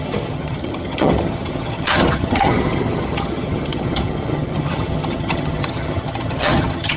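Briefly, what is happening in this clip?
A hand torque screwdriver tightening the gripper's clamp bolts on a PR2 robot arm: scattered sharp clicks and knocks as the tool is fitted to the bolt heads and turned.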